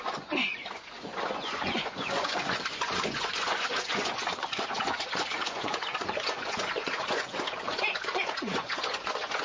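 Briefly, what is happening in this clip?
Chickens clucking.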